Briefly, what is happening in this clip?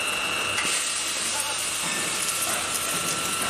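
Tube roll forming machine running: a steady mechanical noise of the forming rollers and their gearbox drives, with two steady high whining tones over it.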